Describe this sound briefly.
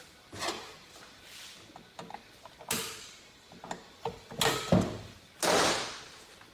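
Metal engine parts and hand tools clanking against the crankcase and workbench while a motorcycle gearbox is taken apart: a string of separate knocks and clinks.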